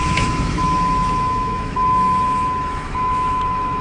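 2005 Jeep Grand Cherokee engine idling, heard from inside the cabin, with a misfire and loss of power that the mechanic puts down to a head gasket or intake gasket leak letting antifreeze into the combustion chamber. Over it a steady high warning chime sounds in long tones broken by short gaps about every second, the open-driver's-door warning.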